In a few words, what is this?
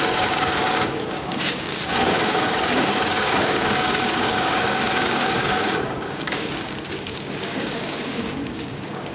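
sewing machine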